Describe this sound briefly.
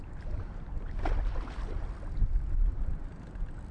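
Wind buffeting the microphone.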